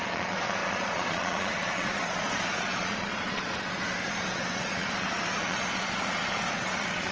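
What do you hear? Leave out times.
Samsung 1600W vacuum cleaner running, heard from inside its dust compartment.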